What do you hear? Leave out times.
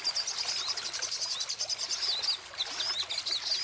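Steady rain falling.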